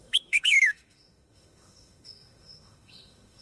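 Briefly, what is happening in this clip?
Red-whiskered bulbul singing.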